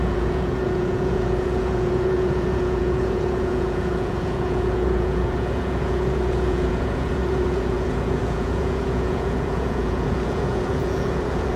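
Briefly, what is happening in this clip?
A large car ferry's engines droning steadily as the ship comes into port.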